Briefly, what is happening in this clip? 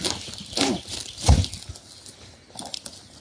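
Soil and roots tearing and crackling as a heavy old telecom block is wrenched out of the ground, with several sharp knocks.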